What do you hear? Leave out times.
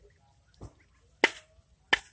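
Ducklings dabbling in the mud and shallow water of a flooded rice paddy: irregular sharp smacks and clicks of their bills, about seven of them.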